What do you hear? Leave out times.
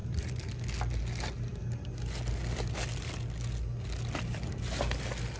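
Clear plastic bags crinkling as bagged ceramic figurines are picked up and handled.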